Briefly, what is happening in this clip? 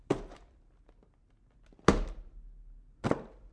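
Boxes being packed.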